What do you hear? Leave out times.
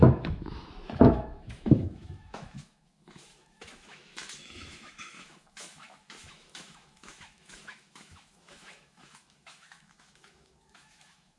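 Handling noise of a handheld camera being carried in a garage.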